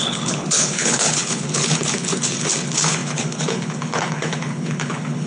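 Packaging crinkling and irregular small clicks and taps from a bracelet being handled in its packaging, with a few louder clicks about half a second in and again about two and a half seconds in.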